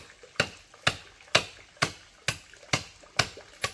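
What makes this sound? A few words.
hand tool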